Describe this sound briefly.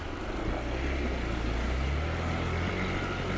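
Hero XPulse 200's single-cylinder engine heard close up from the bike as it rides over a rocky, wet riverbed, the revs rising and falling with the throttle.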